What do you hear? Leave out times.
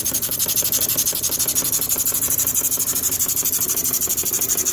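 Steady hissing from a Mamod live steam vertical-boiler model locomotive under steam, its boiler raising pressure.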